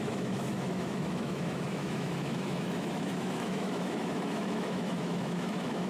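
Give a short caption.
Freight train's loaded stake and flat wagons rolling past at speed: a steady, loud rumble of steel wheels on the rails.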